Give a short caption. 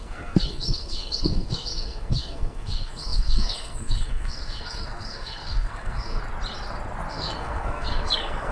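Street sound from a bicycle ride.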